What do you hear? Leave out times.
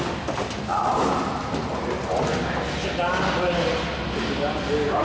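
Indistinct voices of people talking in a large, echoing hangar.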